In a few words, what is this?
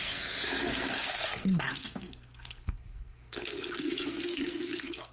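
sink tap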